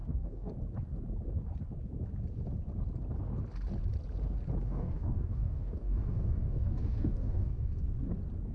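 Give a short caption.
Wind buffeting the camera microphone.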